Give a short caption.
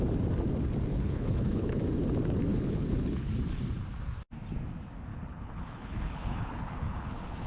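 Heavy wind buffeting on the microphone over the rumble of a moving vehicle.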